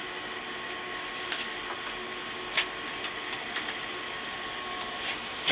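A steady mechanical hum with faint whining tones, broken by a few light clicks, and a louder knock of the camera being handled near the end.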